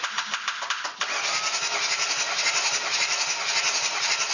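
Nissan V9X 3.0-litre V6 turbodiesel being cranked by its starter during a compression test on cylinder 1, the engine not firing. It turns over in rapid, even pulses that settle into a steady rhythm about a second in.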